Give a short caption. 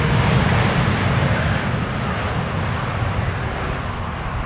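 Jet airliner passing on landing approach.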